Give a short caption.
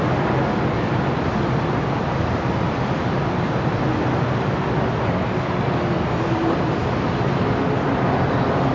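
Steady rumble of idling motor vehicles and road traffic, an even noise with no breaks.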